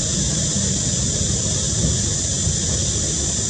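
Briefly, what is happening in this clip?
Steady, high-pitched drone of insects calling in chorus, unchanging throughout, over a low rumble.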